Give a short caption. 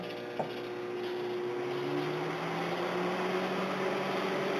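Microwave oven started from its keypad.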